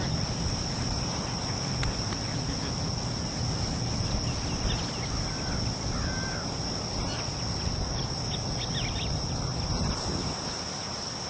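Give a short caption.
Steady chorus of crickets, two unbroken high-pitched trills, over a low wind-like rumble.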